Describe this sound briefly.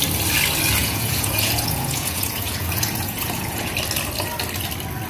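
Thin kadhi batter of yogurt and gram flour poured steadily from a bowl into a pot of hot masala, splashing as it goes, over a steady low rumble.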